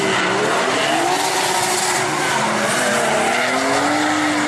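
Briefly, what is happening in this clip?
Two drift cars sliding in tandem: their engines are held high and revved up and down in repeated rising and falling swells, with the tyres squealing and spinning.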